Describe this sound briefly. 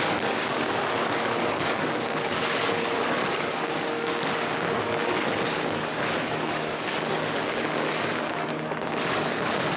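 Large fireworks display: a continuous barrage of bangs and crackles from many shells bursting at once.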